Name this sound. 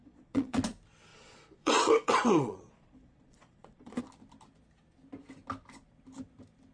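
cough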